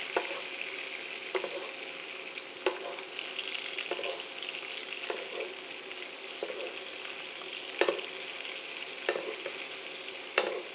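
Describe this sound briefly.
Pigeon breasts sizzling steadily in melted butter in a frying pan as they are basted.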